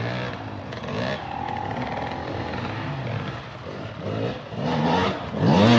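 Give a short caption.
Enduro dirt bike engines revving up and down under load on a steep climb.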